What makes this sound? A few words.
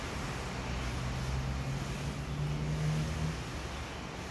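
diesel engine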